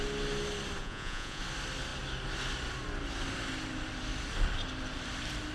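Motorboat running at speed through chop: a steady engine drone under rushing spray and wind on the microphone, with a sharp thump about four seconds in.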